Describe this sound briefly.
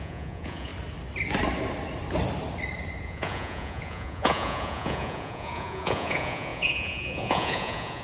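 Badminton rally.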